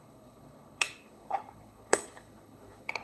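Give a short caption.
Plastic battery compartment covers on a desk ornament's plastic base being unclipped and pried off by hand: a series of sharp clicks and snaps.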